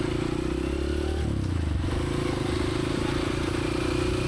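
Motorcycle engine running steadily at low speed. Its note dips briefly about one and a half seconds in, then holds steady again.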